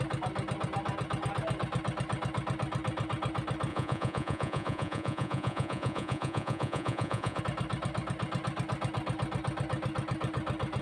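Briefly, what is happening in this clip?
Small outrigger fishing boat's engine running steadily at an even speed, a fast, regular chug with a constant hum.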